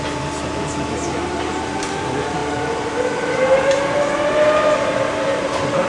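A Formula One car's engine out on the circuit, rising slowly in pitch and growing louder through the second half as it accelerates, over a steady hum.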